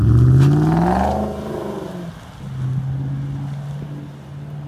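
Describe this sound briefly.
Volkswagen Touareg SUV's engine accelerating hard from a standstill.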